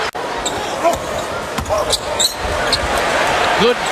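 A basketball being dribbled on a hardwood court under the steady noise of an arena crowd.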